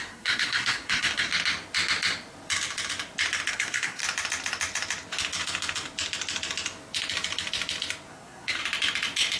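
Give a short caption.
Typing on a custom mechanical keyboard with lubed, filmed, polished MX Brown tactile switches on a polycarbonate plate, O-ring mounted, with GMK keycaps.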